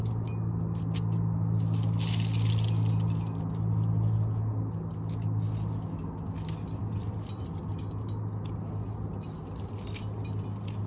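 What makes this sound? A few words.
climbing gear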